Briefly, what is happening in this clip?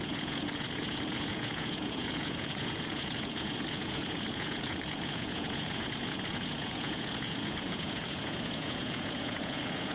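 Model turbine jet engine running steadily, heard from on board the model: an even, close-up hiss and whine with faint high whistles gliding up and down now and then.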